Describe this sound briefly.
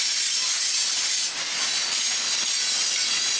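Coal hopper cars rolling past, their steel wheels on the rails making a loud, steady, high-pitched grinding hiss with a faint wheel squeal running through it.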